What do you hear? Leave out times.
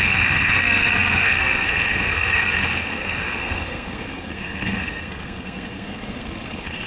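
Motorcycle engine running under way with wind rushing over the microphone. The engine note rises several times as the bike accelerates.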